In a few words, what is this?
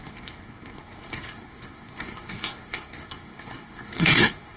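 keyboard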